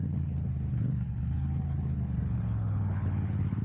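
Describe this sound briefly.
Yamaha MT-07's 689 cc parallel-twin engine through an Akrapovic titanium exhaust, accelerating hard for power wheelies.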